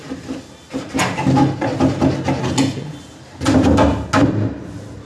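Plywood panel being slid and set down onto a wooden sofa frame: wood scraping on wood, with several knocks, the loudest about three and a half seconds in.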